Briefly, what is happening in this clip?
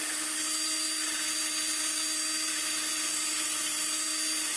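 Cordless battery drill driving a lathe toolpost drill spindle, centre drilling a brass workpiece.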